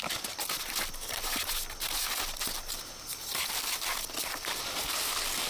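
Dry corn plants rustling and crackling as they are handled, with repeated sharp snaps. The rustling grows denser near the end.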